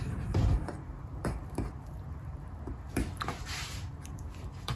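Utensil knocking and clicking against a bowl while noodles are mixed: a handful of sharp, scattered knocks, the loudest about half a second in, with a brief scraping rustle between three and four seconds in.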